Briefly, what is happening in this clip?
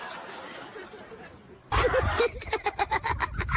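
A soft steady hiss.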